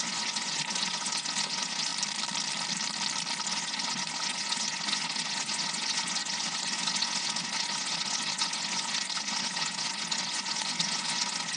Sound effects > Animals
Freshly caught Crayfish in a cooler, and their crackling words. Mics were placed deeper in the cooler than take #1, with lid on, resulting in a more boxy sound. Des écrevisses fraîchement pêchées dans une glacière, et leur langage de cliquetis et crépitements. Microphones rapprochés, placés à l'intérieur de la glacière, avec le couvercle.